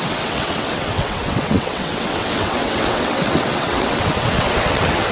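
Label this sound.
ocean waves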